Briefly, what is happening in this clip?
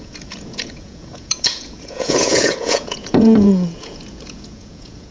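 Ambuyat sago starch and fish soup being slurped from a glass bowl.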